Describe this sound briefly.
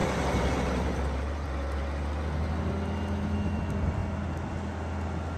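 CAT Challenger MT855C tracked tractor's diesel engine running steadily.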